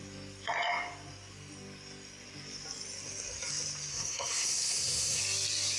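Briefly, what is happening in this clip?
Chilled beef pieces frying in oil and ghee in a metal pot, stirred with a wooden spoon.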